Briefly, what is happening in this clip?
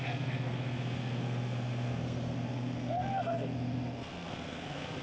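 Motorboat engine running steadily while towing a hydrofoil rider, with wind and water noise; the engine note shifts abruptly a couple of times.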